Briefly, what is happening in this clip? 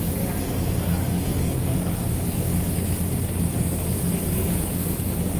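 Robotic laser welding machine at work: a steady hiss over a low, even hum.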